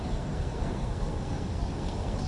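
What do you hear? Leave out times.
Outdoor ambience: a steady low rumble with faint, short bird calls scattered throughout.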